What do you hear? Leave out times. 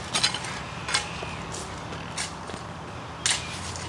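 Pickaxe striking broken concrete and gravel.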